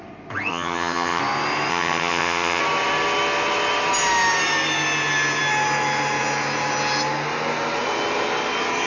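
A benchtop thickness planer's motor and cutter head start up about half a second in, the whine rising as it spins up to speed and then running steadily. From about four to seven seconds the knives bite into a melamine-faced board, taking a 1 mm pass, which adds a loud, higher-pitched cutting noise over the motor.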